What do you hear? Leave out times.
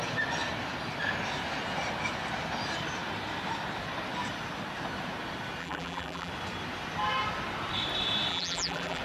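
Steady road-traffic noise.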